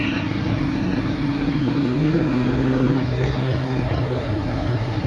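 An engine running steadily. Its higher tones drop away about three seconds in, leaving a weaker low hum.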